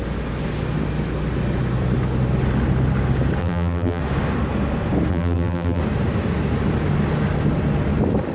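Car driving along a road, heard from inside the cabin: a steady engine hum with road and wind noise, dipping briefly near the end.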